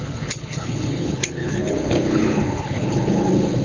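About four sharp clicks of a cutting blade biting into the hard wood of a dug-up bonsai stock's roots, in the first half. In the second half a motor engine hums in the background.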